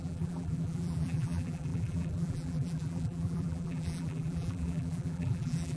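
Steady low rumble of background noise, with a few faint, brief scratching sounds about one and a half, four and five and a half seconds in, from an iron nail being rubbed with an abrasive pad.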